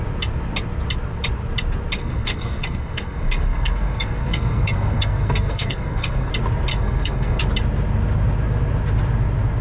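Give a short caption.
A heavy vehicle's engine and road noise drone steadily, heard from inside the cab.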